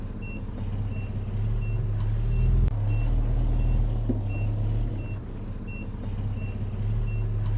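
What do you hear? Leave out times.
Bulldozer's diesel engine running under load.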